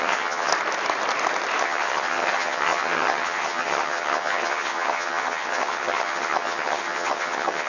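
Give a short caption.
Audience applauding steadily and at length.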